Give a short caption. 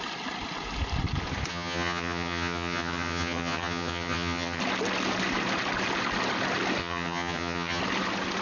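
Water running from a stone spring fountain's spout and splashing into a pool.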